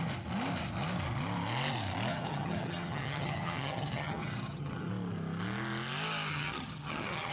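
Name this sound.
truck engine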